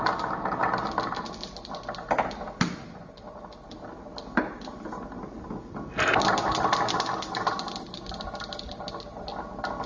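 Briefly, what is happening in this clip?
A group of glass marbles rolling and clattering through carved wooden serpentine tracks, a dense rapid clicking as they knock against each other and the wood.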